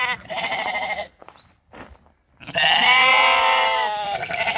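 Sheep bleating: a shorter call at the start, then a longer, louder bleat beginning about halfway through.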